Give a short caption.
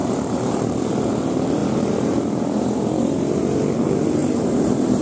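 Several go-karts with 5 hp Briggs & Stratton single-cylinder engines racing together, their buzzing engine notes overlapping and rising and falling in pitch as the karts accelerate through the turn and pass.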